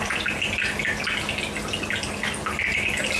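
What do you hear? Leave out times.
Aquarium aeration: a stream of air bubbles bubbling and popping in the tank water, a dense, uneven patter of small splashes, over a steady low hum.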